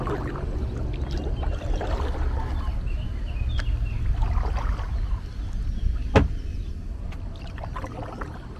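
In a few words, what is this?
kayak paddle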